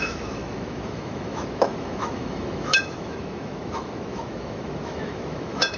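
A pair of 20 kg kettlebells clinking and ringing against each other during double kettlebell lifts. There are three sharp ringing clinks about three seconds apart, with softer knocks between them, over a steady background hum.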